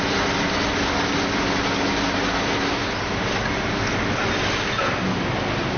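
Steady mechanical background noise with a low hum that fades out about three seconds in, and one light click near the end.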